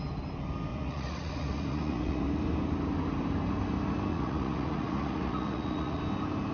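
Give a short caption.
Mack LE garbage truck's diesel engine running steadily while it loads leaves.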